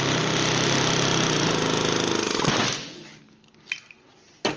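Pneumatic air hammer hammering on a rear differential case in one continuous rapid burst of about three seconds, then stopping. A few light metal clinks follow near the end.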